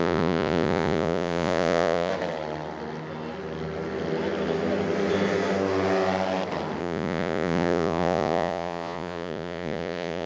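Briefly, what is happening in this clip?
Several two-stroke 50cc minibike racing engines (Honda NSR50 and NS50 type) revving hard, their pitch rising and falling again and again as the bikes accelerate and slow through the corners. Two or more engines are heard at once, at slightly different pitches.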